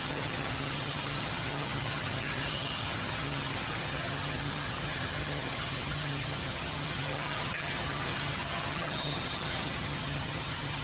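Roofing-sheet production machinery running with a steady hum. Steel sheets are handled on the run-out table, with two sharp metallic clanks about eight and nine seconds in.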